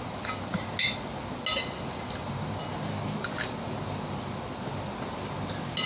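Metal spoon clinking and scraping against a ceramic bowl while someone eats the last of a meal: a few sharp clinks, the loudest about a half and one and a half seconds in, with lighter taps later.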